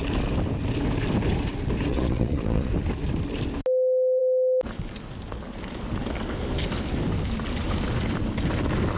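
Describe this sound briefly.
Mountain bike riding fast downhill on a dirt trail, filmed from the bike: wind rushing over the camera microphone and the tyres and frame rattling over the ground.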